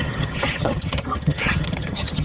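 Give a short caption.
Split birch kindling sticks knocking and clattering as they are laid crosswise onto a freshly lit wood fire, with scattered small cracks and pops from the fire.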